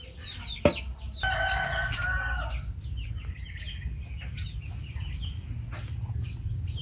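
Chickens clucking, with small birds chirping in the background. There is a longer pitched clucking call from about one to two and a half seconds in, and a single sharp click about half a second in.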